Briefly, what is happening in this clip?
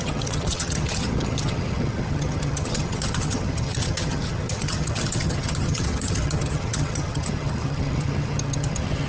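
Typing on a computer keyboard.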